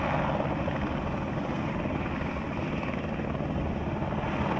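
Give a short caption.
Helicopter in flight: a steady rapid rotor chop over engine noise, swelling slightly now and then.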